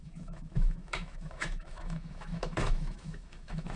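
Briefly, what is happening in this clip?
Plastic wrap and tape on a sealed cardboard hobby box of trading cards crinkling and tearing as it is opened by hand, with foil card packs rustling as they are handled. The sound is a faint, irregular string of crackles and small taps.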